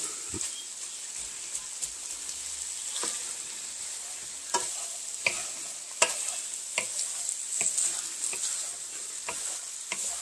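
Shredded cabbage, carrots, celery and chicken sizzling as they stir-fry in a frying pan, with irregular scrapes and knocks of a wooden spatula against the pan as it stirs.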